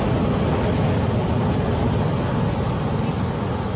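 Steady rushing background noise with a fluttering low rumble, with no distinct calls or knocks.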